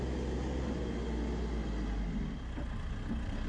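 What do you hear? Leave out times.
New Holland B95 backhoe loader's diesel engine running steadily under load while the machine drives with a full front bucket of dirt.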